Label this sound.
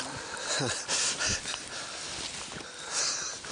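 fish splashing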